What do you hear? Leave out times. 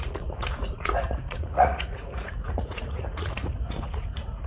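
Close-up eating sounds.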